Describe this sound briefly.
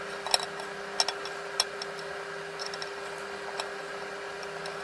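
Scattered light clicks and knocks of plastic parts being handled: a switch and its wiring fitted into the plastic handle housing of a Makita 1902 planer. A steady faint hum runs underneath.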